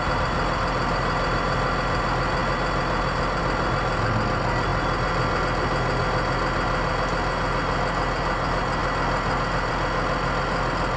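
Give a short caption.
Cummins ISB 5.9L diesel engine of a 2007 Ford F650 dump truck idling steadily.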